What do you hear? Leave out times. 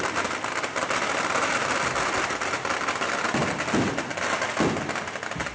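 A string of firecrackers going off, a dense rapid crackle of pops with a few louder bangs standing out.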